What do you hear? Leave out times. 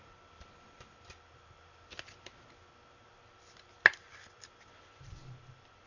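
Packs of trading cards being handled and opened: quiet, scattered crinkles and clicks of wrapper and cards.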